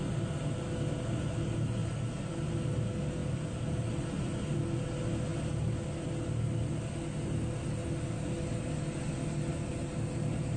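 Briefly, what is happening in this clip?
Venetian vaporetto's diesel engine running steadily underway, heard from aboard, with water rushing along the hull.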